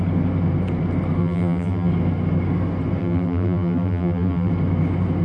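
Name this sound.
room hum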